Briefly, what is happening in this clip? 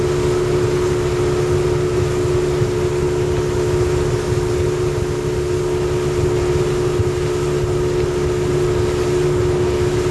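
Yamaha 40 hp two-stroke outboard motor running steadily with the boat under way, one constant, even drone.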